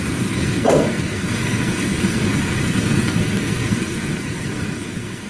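Steady outdoor hiss, with two short, loud bursts right at the start and about a second in, then slowly fading out near the end.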